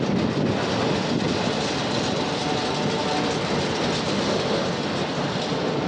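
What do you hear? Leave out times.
Autorack freight cars rolling past.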